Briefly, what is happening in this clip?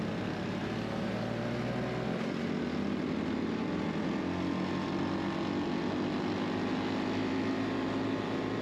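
Small single-cylinder motorbike engine running steadily at road speed, heard from on the bike, with wind rushing over the microphone.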